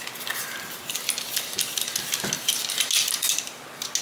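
Light, irregular clicking and clatter of small metal screws, tools and plastic parts being handled on a workbench, busiest about three seconds in.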